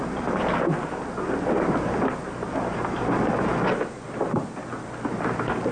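Rustling and crinkling of a bag and paper being rummaged through and handled, with scattered small knocks.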